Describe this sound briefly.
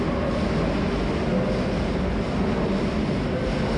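Metro train running.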